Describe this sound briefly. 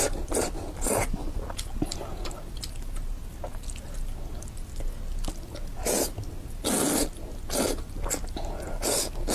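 Close-miked slurping and chewing of soup noodles.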